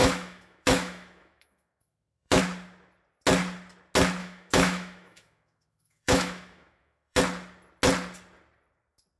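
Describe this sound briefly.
PTR 9CT 9mm MP5-clone pistol fired semi-automatically.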